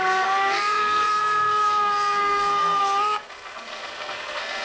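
Narrow-gauge steam locomotive's whistle blowing one long blast of about three and a half seconds, its pitch stepping up slightly about half a second in before it cuts off. After it, the steady running noise of the train.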